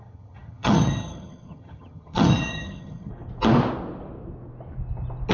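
Four semi-automatic pistol shots fired one at a time, about one and a half to two seconds apart. Each is a sharp crack followed by a short ring and echo.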